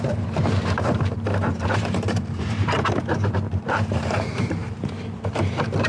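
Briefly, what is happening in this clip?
Plastic dash trim being pried loose with a plastic trim tool: rubbing, scraping and small clicks of plastic.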